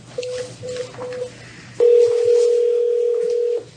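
Conference speakerphone keypad beeps as a number is dialed, four short beeps in the first second and a half. About two seconds in, a steady ringback tone sounds for nearly two seconds: the outgoing call ringing at the far end.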